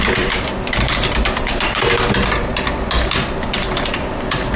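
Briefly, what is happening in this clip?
Typing on a computer keyboard: a couple of single keystrokes.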